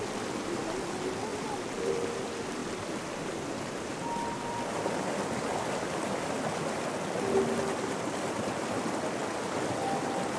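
Shallow rocky river rushing and splashing steadily over and between boulders.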